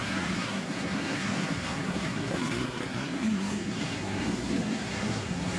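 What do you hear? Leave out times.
Motocross motorcycle engines revving up and easing off over and over as the bikes accelerate out of corners and through mud, with several engines overlapping.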